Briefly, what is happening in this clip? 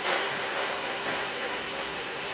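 Milltronics HMC70 CNC horizontal boring mill running under power, a steady rushing machine noise.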